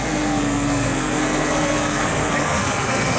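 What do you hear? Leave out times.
Scania P360 fire engine's diesel engine driving the truck off-road, its low engine note shifting up and down in steps.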